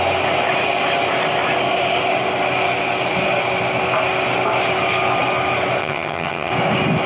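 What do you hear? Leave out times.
Tracked drill rig installing rammed aggregate piers, its engine and hydraulics running steadily with a held whine.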